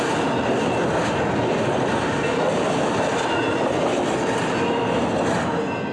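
Double-stack intermodal freight cars rolling past at speed, with a steady rush of wheel and rail noise. The noise fades away about five and a half seconds in as the last car goes by.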